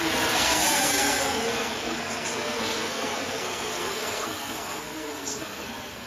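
A Formula 1 car's turbocharged V6 engine passing close by out of the final turn, loudest about a second in with its pitch dropping as it goes past, then fading away.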